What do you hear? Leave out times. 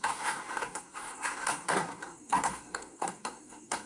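Hands kneading soft rice-flour dough on a stainless steel plate.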